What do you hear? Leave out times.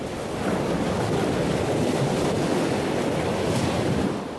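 Wind and sea rushing past a sailboat under way, with wind buffeting the microphone.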